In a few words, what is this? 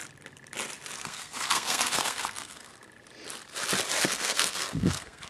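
rustling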